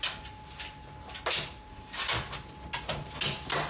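A dog searching under a table for a hidden scent, making a series of short, irregular knocks and scuffs, loudest about three and a half seconds in.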